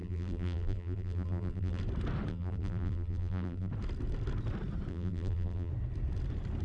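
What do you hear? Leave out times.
Wind rumbling on the microphone of a camera on a moving mountain bike, with tyre noise and short rattling clicks from the bike over a rough dirt track.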